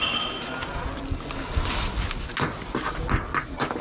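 A few sharp, irregular clicks and knocks in the second half as a ratchet strap is worked around the metal tube of a broken train pantograph to lash it down.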